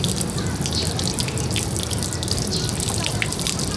Children and the sound of running water
Sony Hi-MD MZ-RH1+AKG c1000
23 June, 14:23